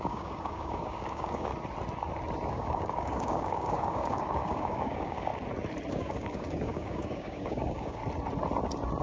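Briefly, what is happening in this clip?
Steady rush of wind on the microphone mixed with fat tyres rolling over a gravel road, from a VoltBike Yukon 750 electric fat-tire bike being ridden along.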